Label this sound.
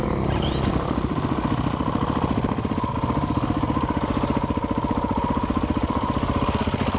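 dirt bike engine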